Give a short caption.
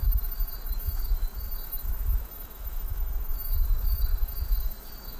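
Wind buffeting the microphone in uneven gusts.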